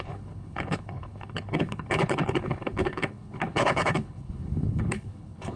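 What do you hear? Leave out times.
Plastic razor blade scraping dried super glue residue off a plastic case, plastic on plastic, in runs of quick short strokes with brief pauses.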